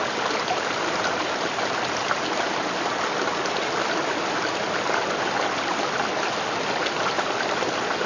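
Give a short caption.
Small mountain creek spilling over mossy rocks in a little cascade: a steady, even rush and trickle of running water. A thin, steady high-pitched tone sits above it.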